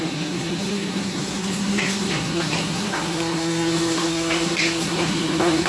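Stovetop cooking: scattered light clicks and taps of a utensil against a frying pan, coming more often in the last couple of seconds, over a steady hum.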